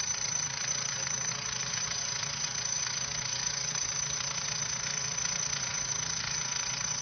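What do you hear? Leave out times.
Messer JH-70 petrol post driver running continuously, its engine and rapid hammer blows driving a steel post into the ground.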